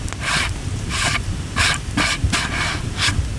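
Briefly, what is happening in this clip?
Hand scrubbing snow across a wooden cutting board.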